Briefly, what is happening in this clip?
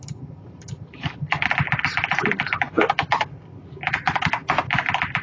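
Fast typing on a computer keyboard.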